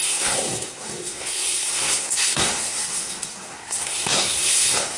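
BMX bike ridden on a concrete floor: tyres rolling, with two sharp knocks from the bike about two and a half and four seconds in.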